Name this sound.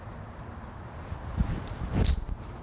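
golf club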